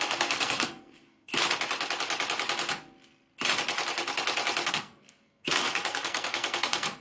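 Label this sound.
impact wrench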